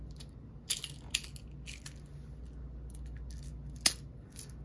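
Small plastic toy parts and beads handled by hand: scattered light clicks and rattles, with one sharp plastic click about four seconds in as the pieces are pressed together.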